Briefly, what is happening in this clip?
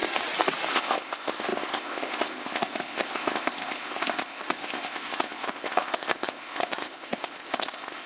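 Steady rain falling on the leaves of the forest canopy, with many individual drops striking close by throughout.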